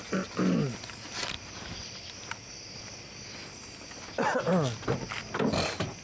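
Insects trilling steadily outdoors at night, with footsteps. Three louder bursts of short sounds that fall in pitch stand out, about half a second in and twice near the end.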